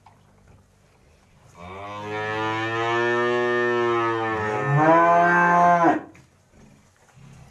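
One long cattle moo, starting about a second in. It holds a steady pitch, then swells louder and rises near its end before cutting off sharply.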